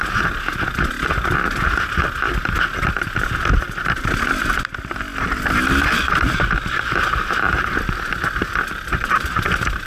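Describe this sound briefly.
Off-road dirt bike engine ridden along a twisting trail.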